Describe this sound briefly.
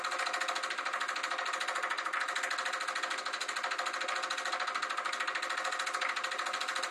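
Sankyo Dualux 1000 movie projector running: a steady, fast mechanical clatter from the film transport over an even motor hum.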